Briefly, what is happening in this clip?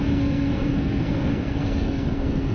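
BMW S1000RR inline-four sport-bike engine pulling hard at highway speed.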